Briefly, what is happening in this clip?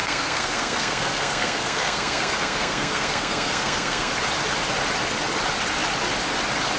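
Steady rain falling, a dense even hiss of drops.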